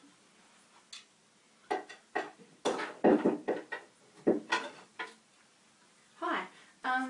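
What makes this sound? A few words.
handling noise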